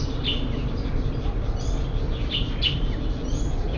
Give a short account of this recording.
Beside the woods, Wind Turbines, traffic Sound, Bird sound, Various bird tweets